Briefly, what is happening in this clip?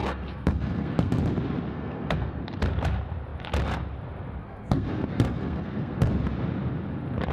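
Aerial fireworks shells bursting in quick, irregular succession.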